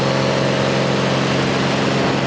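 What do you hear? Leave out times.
Cessna 210's six-cylinder piston engine and propeller running steadily at takeoff power during the takeoff roll, heard from inside the cabin.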